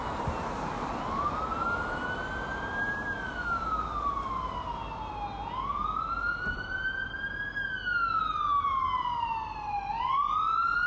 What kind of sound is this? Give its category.
Sound effects > Vehicles